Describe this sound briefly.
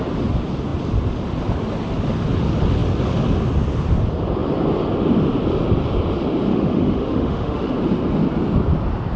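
Sea surf washing and breaking, with wind buffeting the microphone.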